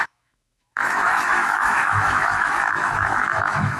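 Broadcast audio breaking up: it drops to dead silence twice, then from about a second in a steady, crackly, narrow muffled noise with a few low thumps.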